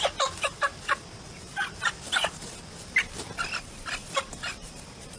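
Chicken giving a quick series of short, sharp squawks in three clusters: alarm calls while a puppy wrestles and grabs at it. The calls stop about a second before the end.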